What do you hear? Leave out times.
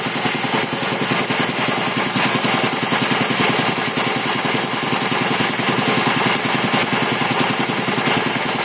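Quincy 325 reciprocating air compressor pump, belt-driven by a 5 HP single-phase electric motor and slowed to about 620 rpm, running steadily with a fast even chugging. It is pumping up the tank at around 100 psi.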